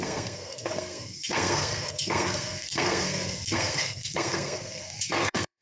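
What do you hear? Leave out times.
Metal spatula scraping and tapping across a dosa on a hot iron tawa in short repeated strokes, with oil sizzling underneath.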